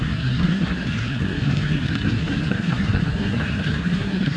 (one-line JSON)
{"title": "Kuldiga, waterfall through hydrophone", "date": "2021-07-12 07:20:00", "description": "Early morning, the best time to visit the place! hydrophones in Venta's waterfall", "latitude": "56.97", "longitude": "21.98", "altitude": "20", "timezone": "Europe/Riga"}